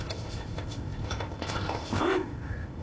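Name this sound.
call bell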